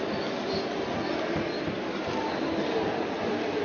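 Steady rolling noise of small wheels from a mobility scooter and a stroller moving over a tiled floor, with the low hubbub of a large indoor hall behind it.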